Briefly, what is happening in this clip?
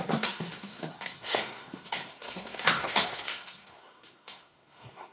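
Two Cane Corso dogs, a puppy and its father, play-wrestling: dog whines and yips mixed with scuffling and claws on a wooden floor.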